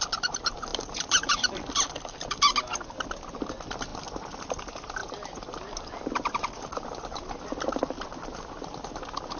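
Night insects chirping in repeated trains of very fast, high-pitched pulses, stopping and starting every second or two.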